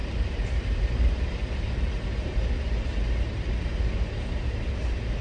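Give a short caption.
Steady low rumble of urban background noise.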